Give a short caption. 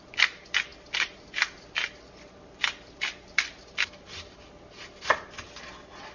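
Kitchen knife chopping on a cutting board while cutting an onion.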